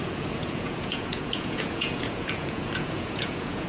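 Close-up mouth sounds of chewing a whole croaker fish: a series of sharp, irregular crunches and clicks, roughly two or three a second.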